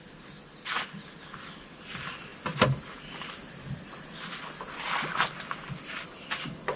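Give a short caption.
A steady, high-pitched chorus of forest insects, with scattered clinks and knocks of a metal cooking pot and utensils.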